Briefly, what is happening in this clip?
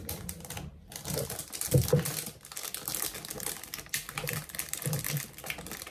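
Plastic wrapping crinkling and rustling as a computer power supply in its bag is handled and lifted out of its box.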